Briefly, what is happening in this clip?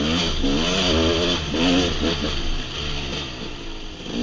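Dirt bike engine revving up and easing off again and again while riding.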